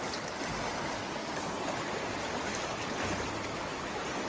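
Shallow creek water running steadily, an even rushing noise, with one short click near the end.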